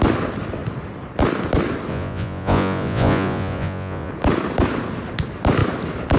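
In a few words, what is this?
fireworks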